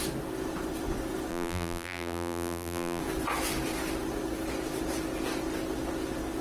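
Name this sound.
glue bottle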